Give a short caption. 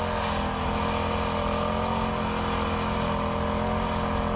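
Can-Am Outlander X MR 850 ATV's V-twin engine through a Yoshimura slip-on exhaust, running at steady trail speed with brief lifts of the throttle.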